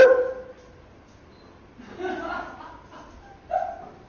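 A dog barks once, loudly, right at the start, the bark dying away within about half a second.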